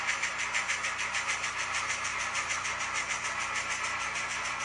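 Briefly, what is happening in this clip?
N scale model trains running on the track.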